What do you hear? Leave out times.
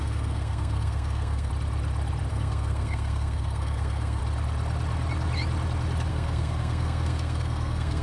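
Light aircraft's piston engine idling, heard from inside the cockpit.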